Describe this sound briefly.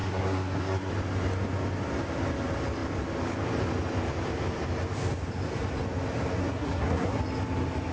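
Volvo Super Olympian double-decker bus heard from inside the lower deck while under way.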